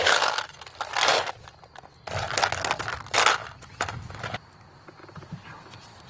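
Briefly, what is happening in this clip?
Fishing gear being handled on a boat deck in the dark: a string of separate knocks, scrapes and clatters.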